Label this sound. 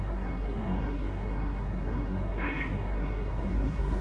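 background noise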